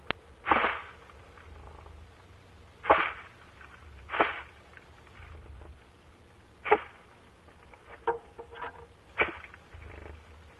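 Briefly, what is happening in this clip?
Female barred owl calling from the nest-box entrance.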